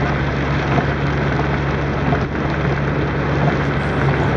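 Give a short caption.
Inside a car driving on a wet road in heavy rain: steady engine drone and tyre hiss, with raindrops ticking on the windscreen.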